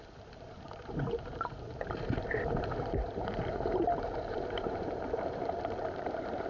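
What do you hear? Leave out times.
Underwater sound picked up by a camera in its waterproof housing.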